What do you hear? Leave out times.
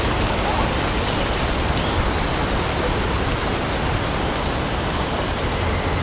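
Steady rain falling, an even hiss throughout.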